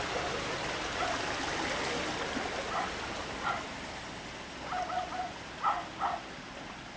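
Floodwater rushing and splashing around the wheels of a Nissan Navara pickup as it drives slowly through a flooded road, a steady rushing hiss. Several short calls come in the second half, the loudest two about five and a half seconds in.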